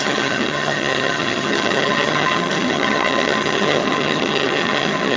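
A pair of Kurobe Gorge Railway EDR-type electric locomotives runs past on the narrow-gauge track. Their wheels clatter over the rails in a steady rumble, with a thin steady whine above it.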